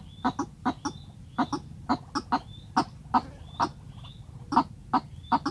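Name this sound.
bird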